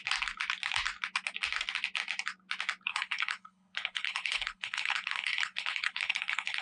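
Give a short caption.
Fast, continuous typing on a Mammoth75 75% custom mechanical keyboard built with a polycarbonate plate, PCB and case foam, SP-Star Soda switches and MODO Lite keycaps.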